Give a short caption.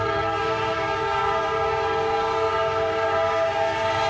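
A CSX GE wide-cab diesel freight locomotive sounds its multi-note air horn in long blasts as it approaches, over the steady low rumble of its diesel engine.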